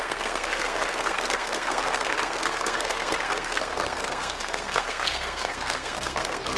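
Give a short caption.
A large theatre audience applauding, a dense, steady clatter of many hands clapping.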